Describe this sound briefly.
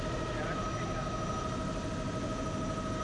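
Cabin noise of a Bell 206B JetRanger III helicopter in cruise flight: its Allison 250 turboshaft engine and rotor system give a steady low rumble with a constant high whine on top.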